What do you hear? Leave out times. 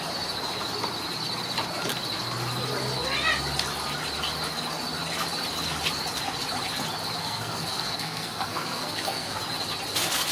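Insects chirring steadily at a high pitch.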